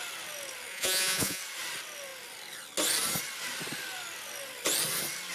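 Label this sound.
miter saw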